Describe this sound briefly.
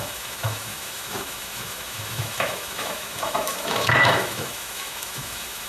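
Thick curry sauce simmering and reducing in a frying pan.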